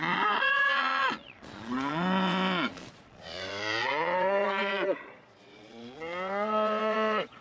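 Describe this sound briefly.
Highland cattle mooing one after another, many long moos that rise and fall in pitch, often overlapping. The herd is calling because a calf is out.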